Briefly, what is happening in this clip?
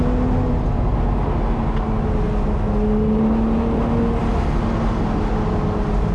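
Car engine and tyre-road noise heard from inside the cabin while driving, the engine note rising and falling several times as the car speeds up and eases off along the curves.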